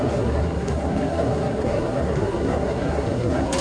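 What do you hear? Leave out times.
Vintage ASEA-built SS A1 tram running on its rails, heard from the driver's platform: a steady rumble of wheels with the traction motors' hum and whine slowly shifting in pitch.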